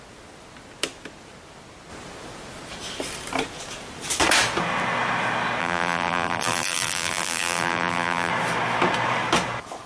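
A sharp clunk, then a convection oven's fan humming steadily while a metal sheet pan scrapes and rattles onto the oven's wire rack a few seconds later; two sharp knocks near the end.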